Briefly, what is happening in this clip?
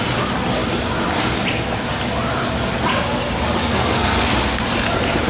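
An insect's steady, high-pitched continuous trill over faint rustling and small ticks.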